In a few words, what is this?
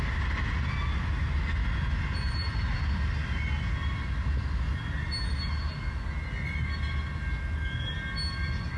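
freight train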